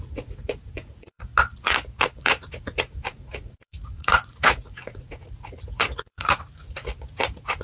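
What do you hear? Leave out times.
Close-up crunching of a piece of chalk, bitten off and chewed, giving a steady run of sharp, brittle crunches.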